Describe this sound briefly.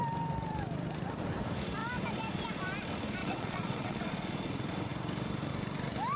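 Small go-kart engine running steadily under way, with a girl's high-pitched shrieks and laughter coming in short bursts a few times.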